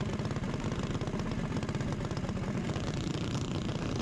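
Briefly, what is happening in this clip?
Single-cylinder Predator 212 kart engine running steadily as the kart slows off the dirt track into the pits, heard close up from the kart itself.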